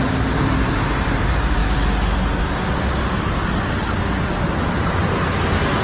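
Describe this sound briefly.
Roadside traffic: motorcycles, tricycles and cars running along the road, with a steady engine rumble.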